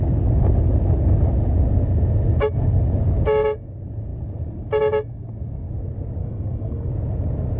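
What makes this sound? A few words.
truck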